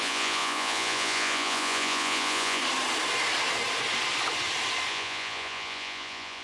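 Nankai 50000 series rapi:t electric express train passing at speed: a continuous rush of wheel and running noise with a whine that slowly drops in pitch as it goes by, fading away over the last couple of seconds.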